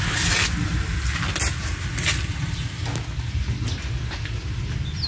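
Dried fish frying with sugar in a wok, a faint steady sizzle, with a few light clicks and taps scattered through it.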